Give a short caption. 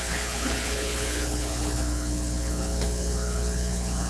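Steady electrical mains hum from the audio system.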